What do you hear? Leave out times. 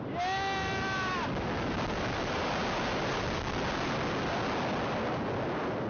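Lightning Rod RMC wooden roller coaster train cresting a hill and rushing down the track, with heavy wind noise on the on-ride microphone.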